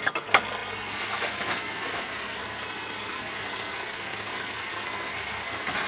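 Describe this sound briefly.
Heil DuraPack 5000 rear-loader recycling truck's engine running as the truck pulls forward along the street.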